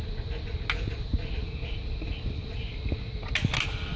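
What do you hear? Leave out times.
Small motorised model arm of wooden sticks moving: a sharp click early on.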